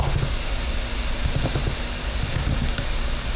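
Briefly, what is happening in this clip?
Typing on a computer keyboard: scattered key clicks in short runs over a steady hiss.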